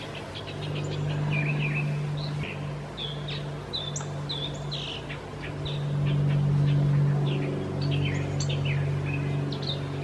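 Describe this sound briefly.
Songbirds chirping and calling in a garden.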